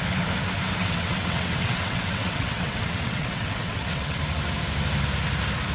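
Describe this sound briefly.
Kubota rice combine harvester running steadily while harvesting: a constant, even machine noise from its diesel engine and threshing works, heaviest in the low end.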